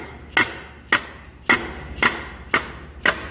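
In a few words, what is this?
hammer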